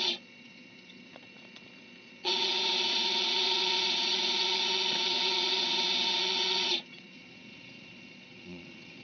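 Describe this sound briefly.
Small wood lathe running with a pen blank on its mandrel. First comes a rough scraping noise of a tool on the spinning blank.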